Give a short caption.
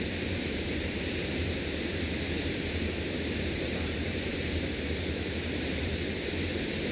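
Steady rushing of water pouring over the dam spillway, with a low rumble underneath.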